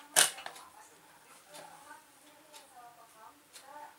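A single sharp click about half a second in, as a power plug is pushed into a wall socket to supply the air conditioner; the rest is quiet.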